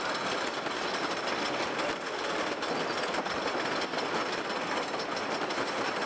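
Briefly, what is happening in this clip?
Wooden roller coaster train running on its track, heard from a seat aboard: a loud, dense, rapid clatter and rattle that carries on without a break.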